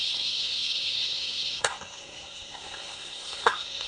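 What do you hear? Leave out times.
Insect chorus.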